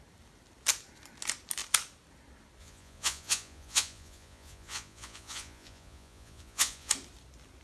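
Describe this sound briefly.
Plastic 3x3 Rubik's cube being turned by hand: sharp clicks of the layers snapping round, often in pairs or short runs, with pauses between.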